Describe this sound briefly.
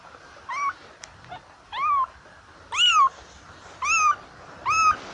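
Young kitten mewing.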